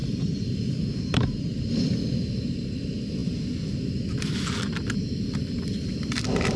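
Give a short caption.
Remote-canister camping gas stove lit and burning, a steady low flame roar.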